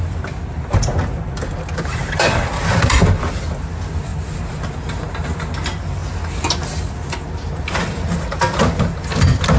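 Knocks and thumps as a boxy all-in-one diesel heater unit is set down on a wooden shelf, a few sharp knocks in the first few seconds, then a cluster of louder thumps near the end as a soft carry bag is pushed in beside it, over a low steady hum.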